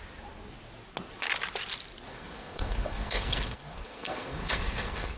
Sound effects > Natural elements and explosions
falling cone leaves light
Falling cone to the leaves lightly
forest, cone